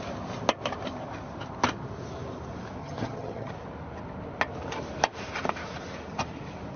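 Plastic push-pin retainer clips on the cover over a Toyota RAV4's radiator support being pried out with a plastic trim removal tool: a series of sharp clicks and snaps at irregular intervals.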